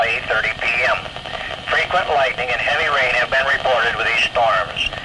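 Speech only: an announcer reading a special marine warning on a NOAA Weather Radio broadcast, heard off a radio receiver and thin in tone.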